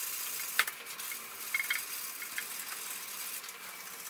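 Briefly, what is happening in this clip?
A gloved hand scrubbing and wiping the rusty steel face of a milling-machine accessory, an uneven hissy rubbing that swells and fades, with scattered small clicks.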